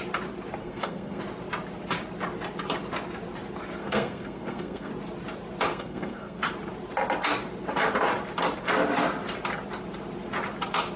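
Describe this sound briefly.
PCIe power cables rustling and their connectors clicking and knocking against the PC case as they are fished through a cable-routing cutout.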